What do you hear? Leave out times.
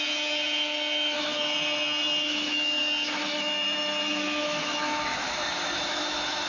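A CNC router spindle milling a clear acrylic sheet: a steady high-pitched whine from the spindle over the hiss of the bit cutting the plastic.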